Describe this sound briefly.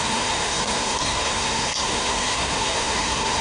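Steady hiss with a faint steady whine under a few sharp single clicks, as a sealed plastic toy bag is handled.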